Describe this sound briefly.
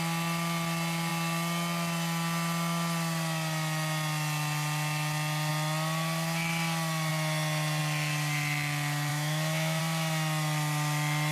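Shindaiwa 59cc two-stroke chainsaw with an 18-inch bar and standard chain running at full throttle while rip-cutting lengthwise down through a log. The engine note holds steady, dipping slightly in pitch now and then as the chain takes load in the cut.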